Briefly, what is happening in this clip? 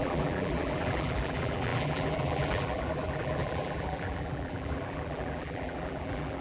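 Sanitation garbage truck with a front-mounted snow plow blade driving past, its engine rumbling and the blade scraping and rattling over the snowy road.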